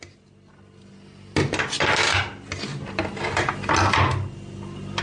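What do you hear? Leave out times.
Ice cubes being worked out of a plastic ice cube tray: a couple of knocks, a short pause.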